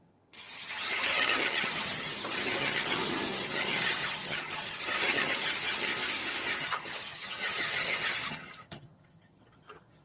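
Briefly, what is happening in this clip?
Avanti airless paint sprayer hissing in repeated bursts as the spray gun's trigger is pulled and released.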